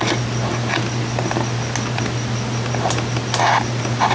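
Pages of a scrapbook paper pad being turned and handled: scattered light clicks and taps of stiff paper.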